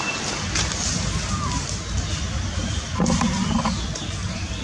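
Outdoor background hiss with a few short high chirps, and a brief low voice-like sound about three seconds in.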